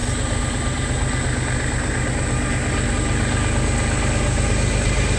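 Diesel locomotive engines rumbling steadily, slowly growing louder.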